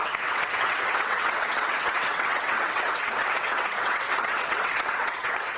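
Audience and people on stage applauding steadily: many hands clapping at once.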